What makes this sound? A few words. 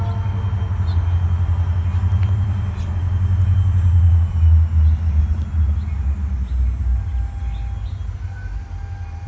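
train horn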